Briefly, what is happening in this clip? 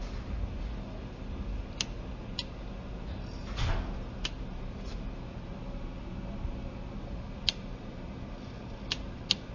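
Scattered sharp clicks, about eight spread out, from a click-type torque wrench tightening the clutch pressure-plate bolts on a Ducati Monster 620's wet clutch, over a low steady hum.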